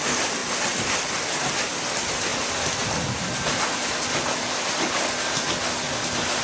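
Water rushing and churning through an Archimedean screw hydro turbine: a loud, steady noise of moving water, with a faint steady hum underneath.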